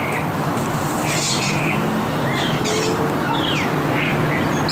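Birds chirping: short, scattered high calls, some sliding down in pitch, over a faint low hum.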